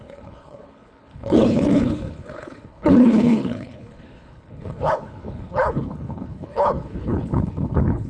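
Tigers snarling and roaring at each other in rough play. There are two loud roars, about one and a half seconds and three seconds in, followed by shorter, quieter sounds.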